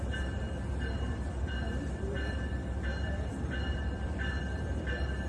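Locomotive bell ringing steadily, about three strikes every two seconds, as a train approaches the platform, over a deep rumble of the train.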